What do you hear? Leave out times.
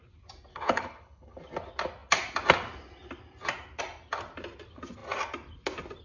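Motorcycle rear wheel being wiggled and jiggled into the swingarm by hand while the axle and brake caliper are lined up, its metal parts knocking and clattering.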